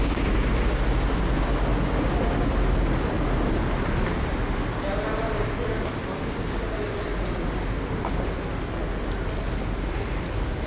Ascolto il tuo cuore, città. I listen to your heart, city. Several chapters **SCROLL DOWN FOR ALL RECORDINGS** - Marché et gare aux temps du COVID19 Soundwalk
Chapter VII of Ascolto il tuo cuore, città. I listen to your heart, city
Saturday March 14th 2020. Crossing the open-air market of Piazza Madama Cristina, then Porta Nuova train station, Turin, and back. Four days after emergency disposition due to the epidemic of COVID19.
Start at 11:00 p.m. end at 11:44 p.m. duration of recording 43'57''
The entire path is associated with a synchronized GPS track recorded in the (kmz, kml, gpx) files downloadable here:
Torino, Piemonte, Italia, 14 March 2020